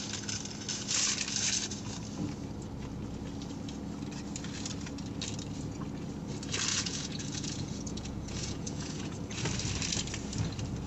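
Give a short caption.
Soft, scattered rustles and crinkles of paper sandwich wrappers being handled while eating, over a faint steady low hum.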